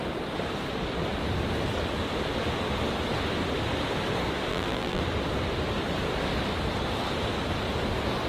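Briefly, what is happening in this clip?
Rough Atlantic surf churning among shoreline rocks: a steady, unbroken rush of waves.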